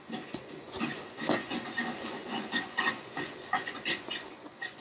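Pencil writing on notebook paper: faint, scattered scratches and small ticks, with one sharper click about a second in.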